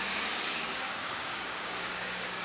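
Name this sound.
semi-truck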